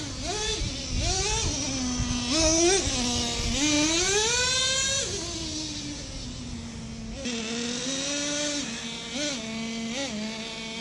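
Traxxas T-Maxx 3.3's two-stroke nitro engine revving in a series of short throttle blips, then a long rising rev about four seconds in. It drops back to a steady idle, with two quick blips near the end.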